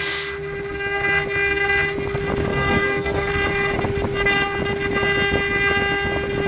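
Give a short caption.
Spindle of an AccTek CNC wood router running at a steady high-pitched whine while its engraving bit carves a relief into a wood block.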